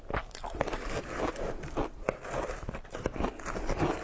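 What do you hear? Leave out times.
Matcha-flavoured ice being bitten and chewed, a dense, continuous crunching and crackling with no pauses.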